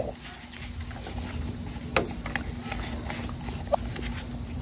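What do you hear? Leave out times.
Two beagles licking ice cream from a paper cup: wet lapping with many small irregular clicks of tongues against the cup. A steady insect chirr runs behind.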